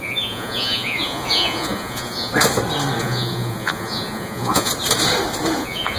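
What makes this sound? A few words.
tarp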